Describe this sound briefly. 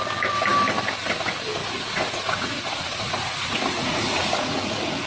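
Flour-coated chicken frying in hot oil.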